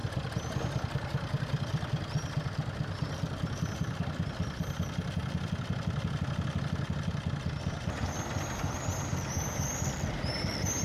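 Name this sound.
tractor engine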